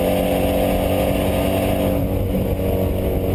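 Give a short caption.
Audi S4 engine pulling hard up through the gears, its pitch climbing steadily and dropping sharply at each of about six shifts.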